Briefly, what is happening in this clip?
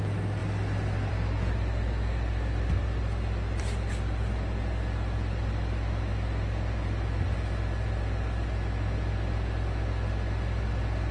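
A steady low mechanical hum, constant throughout, with a few faint clicks.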